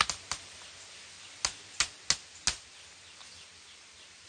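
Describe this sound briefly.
Machete strikes chopping while making grass thatch: a quick run of about eight sharp knocks.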